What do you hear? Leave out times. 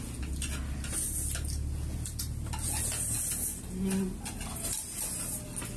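Several people slurping spicy instant noodles in quick bursts of sucking hiss, with chopsticks clicking and scraping against plates.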